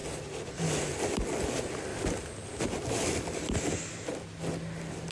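Sharp taps on a tablet touchscreen, four of them spread over a few seconds, with faint scratchy rubbing between them.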